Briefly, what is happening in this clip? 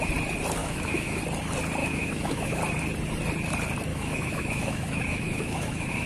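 Outdoor river ambience heard from a small boat.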